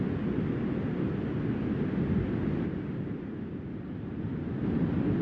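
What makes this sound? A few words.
wind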